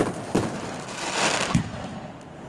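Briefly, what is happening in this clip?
Fireworks display.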